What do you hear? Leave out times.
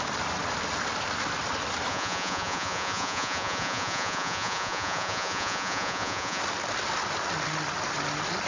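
Several vertical water jets of a fountain falling steadily back into their basin, a constant splashing.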